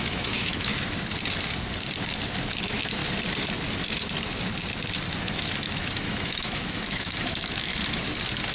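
N scale model passenger cars rolling along curved track, their small wheels making a faint, rapid, irregular clicking and rattling over a low rumble.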